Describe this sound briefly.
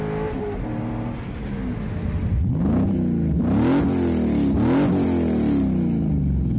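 A car engine running and revving.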